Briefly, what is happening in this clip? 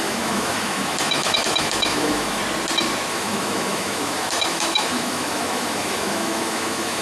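FlySky FS-i6X radio transmitter giving a short beep at each key press as its setup menus are scrolled. The beeps come in quick runs.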